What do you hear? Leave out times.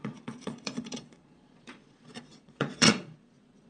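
Small metal clinks and clicks from hand tools, screws and loose parts being handled while an old rusty exhaust fan is taken apart, with a wrench working the bolts of its mounting bracket. A few louder metal knocks stand out among the clicks.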